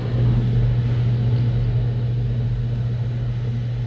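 A steady low hum with faint background noise, running evenly throughout.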